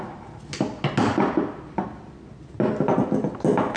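Clacks and knocks of a folding aluminium camera shoulder rig being handled and unfolded on a countertop: a few sharp knocks about a second in, more near three seconds, and the loudest near the end.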